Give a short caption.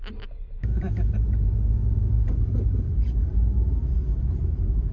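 Car driving on a wet road, heard from inside the cabin: a steady low rumble of engine and tyres.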